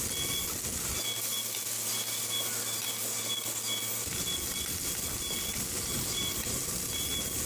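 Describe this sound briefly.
Food sizzling as it fries in a hot pan, with scattered pops and crackles.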